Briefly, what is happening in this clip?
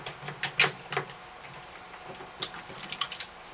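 Scattered short clicks, taps and knocks as a plastic conditioner bottle is handled and set back down, with hands working conditioner into a wet puppy's coat in a sink.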